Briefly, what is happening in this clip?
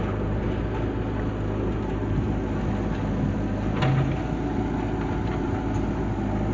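Diesel engines of a JCB 3DX backhoe loader and a Mahindra tractor running steadily.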